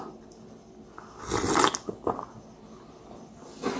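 A person sipping beer from a small glass: a short slurp about halfway through, then a small click and faint mouth sounds.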